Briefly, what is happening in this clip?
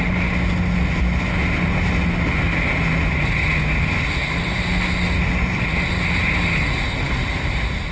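Jet ski engine running under way, with water rushing past the hull.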